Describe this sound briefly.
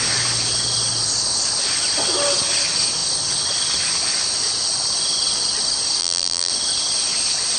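Steady, high-pitched insect chorus.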